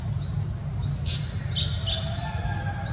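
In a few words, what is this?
bird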